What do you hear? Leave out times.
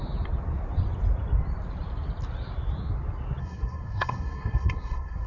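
A small songbird singing short, wavering phrases over and over, over a steady low rumble.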